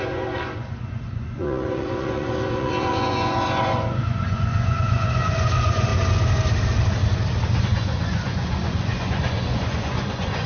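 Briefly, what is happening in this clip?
Nathan Airchime K5HL multi-chime locomotive air horn sounding the grade-crossing signal: long, long, short, long.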